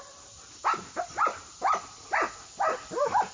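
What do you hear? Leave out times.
Puppy barking over and over: two short dense flurries first.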